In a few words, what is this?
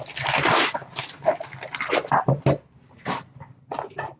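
wrapping paper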